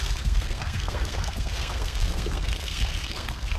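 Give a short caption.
Water pouring steadily out of the top of flooded waders and splashing onto wet ground as they are drained by tipping the wearer head-down.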